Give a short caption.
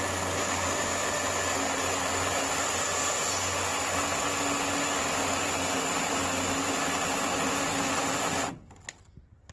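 EGO 14-inch cordless electric chainsaw running and cutting through a wooden beam with a steady electric whir.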